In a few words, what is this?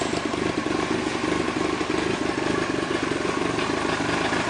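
motorcycle engine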